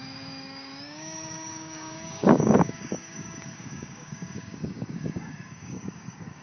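Electric motor and pusher propeller of a HobbyKing Bixler foam RC plane running with a steady whine. The pitch steps up about half a second in as the throttle is raised, then the whine fades as the plane flies away. A loud rush of wind noise hits the microphone about two seconds in, and gusty buffeting follows.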